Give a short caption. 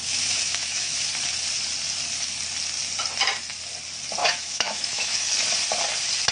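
A metal spoon scraping and clinking in a metal wok as chopped garlic is stirred in hot oil, in separate short strokes.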